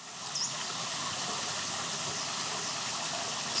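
Steady rush of flowing water, a waterfall or stream, with a brief high chirp about half a second in.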